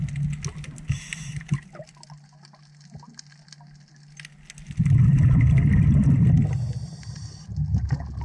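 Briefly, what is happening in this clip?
A scuba diver breathing through a regulator, heard underwater.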